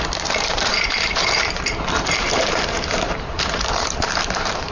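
Plastic bags of model-kit sprues crinkling and rustling, with many small irregular plastic clicks as the parts are handled in a cardboard box.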